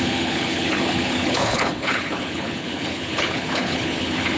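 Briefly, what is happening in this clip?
Hydraulic excavator's diesel engine running steadily while its arm and bucket work against the back of a loaded truck, the engine note shifting a couple of times with the load.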